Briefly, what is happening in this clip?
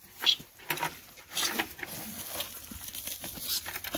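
Young bottle calf being handled at its milk bucket while learning to drink: scattered rustling, shuffling and knocks.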